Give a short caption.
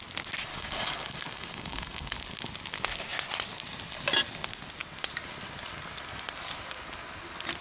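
Small wood fire of split sticks crackling in a camp twig stove, with frequent irregular sharp pops and snaps over a low steady hiss.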